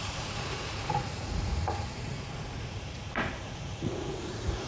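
Karahi frying in oil in a wok on a gas burner, a faint steady sizzle. A few light clicks and one sharper knock a little after three seconds in.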